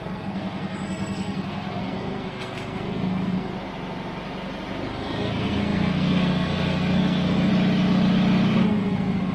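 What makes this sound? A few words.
machine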